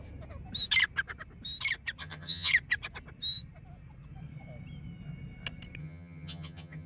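Irani teetar (grey francolin) calling: a run of about four loud, harsh, ringing calls roughly a second apart, from about a half to three seconds in, then softer chirps, over a faint steady low rumble.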